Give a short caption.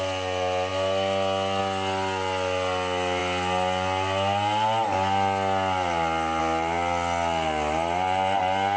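A chainsaw cuts through a log. Its engine pitch sags and recovers again and again as the chain loads in the wood.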